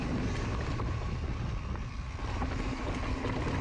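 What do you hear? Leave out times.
Mountain bike descending a dirt trail at speed, heard through a helmet-mounted GoPro: wind rushing over the microphone and the rumble of tyres on dirt, with a steady hum underneath.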